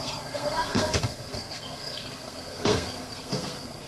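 A steady high-pitched insect drone, broken by two sharp knocks, one about a second in and one near the end, with a fainter knock just after it.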